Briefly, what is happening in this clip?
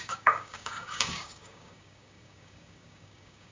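A spoon clinking and knocking against a stainless-steel bowl and a small glass as diced tomato is spooned into the glass: several light clicks.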